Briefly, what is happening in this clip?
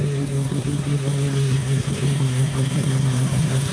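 Kawasaki ZRX1100 inline-four motorcycle engine.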